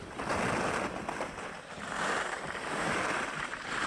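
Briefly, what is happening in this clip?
Skis scraping and sliding over hard-packed, chopped-up piste snow.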